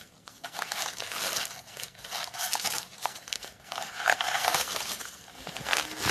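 Crumpled newspaper packing and a plastic wrapping bag crinkling and rustling continuously as they are pulled off a ceramic bowl by hand.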